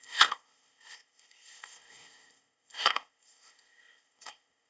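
Throttle plate of a BMW N53 throttle body worked by hand and clicking shut twice, sharp clicks about two and a half seconds apart, with a few fainter clicks between. The plate closes freely and no longer sticks, now that it has been cleaned.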